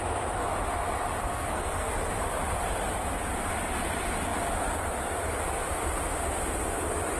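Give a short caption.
Boeing 787-10 airliner's jet engines at taxi power, heard at a distance: a steady rumble and hiss with a faint wavering whine, over a constant high-pitched hiss.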